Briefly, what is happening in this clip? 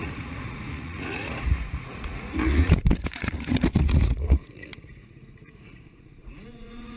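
Dirt bike engine revving and pulling hard, heard from the rider's helmet camera with wind noise.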